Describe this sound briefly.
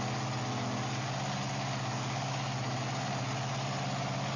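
Top Methanol dragster's V8 engine idling loud and steady through open headers, just after its first start following an engine rebuild.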